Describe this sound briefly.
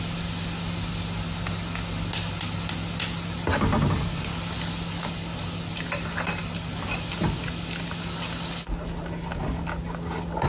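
A metal spoon and spatula clink and scrape against a granite-coated nonstick wok in irregular strikes as fermented bean curd is mashed and stirred into liquid over the heat. Under the strikes there is a steady sizzle and a low hum.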